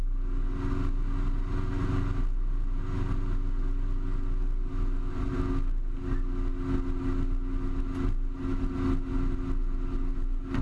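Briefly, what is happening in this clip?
Light aircraft's engine and propeller running steadily, heard from inside the cockpit while taxiing.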